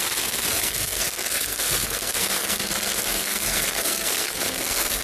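Aluminium foil lined with baking paper crinkling and crackling as it is folded and crimped shut into a parcel around fish and vegetables, a continuous run of rustles.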